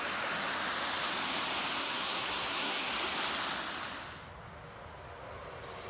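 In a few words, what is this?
river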